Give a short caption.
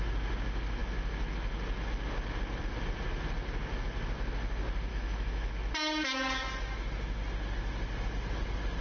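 Class 43 HST power cars' Paxman Valenta diesel engines running loudly, with a train horn sounding.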